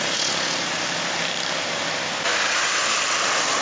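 Road traffic: truck and motorcycle engines and tyre noise as a steady rush, which changes suddenly about two and a half seconds in as the sound switches to another truck.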